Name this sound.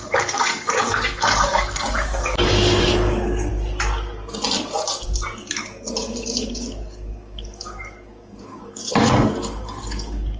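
frying oil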